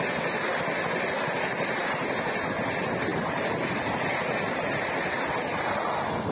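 Steady rushing noise of a fast passenger train's LHB coaches passing close by, wheels on rail and air rush together. The noise falls away at the very end as the train's last vehicle, a power car, clears.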